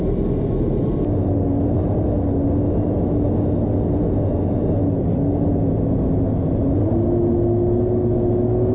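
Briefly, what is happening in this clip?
Truck engine running while driving, heard from inside the cab.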